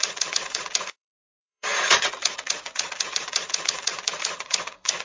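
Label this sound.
typewriter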